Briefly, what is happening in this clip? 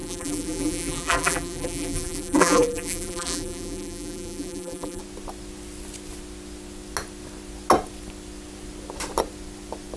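Small metal clicks and taps of a watchmaker's screwdriver and tweezers on a Bulova Accutron 218 movement and its holder while a tiny screw is worked loose.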